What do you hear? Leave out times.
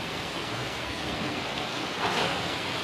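Steady rain falling on wet concrete pavement, an even hiss of drops splashing.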